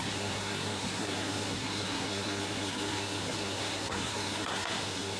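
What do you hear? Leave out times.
A knife slicing a crusty olive-bread baguette on a plastic cutting board.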